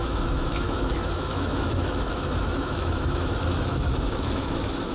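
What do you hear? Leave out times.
Wind buffeting a handlebar-mounted GoPro's microphone while riding an electric bike along a paved promenade, over a steady low hum and rumble from the bike.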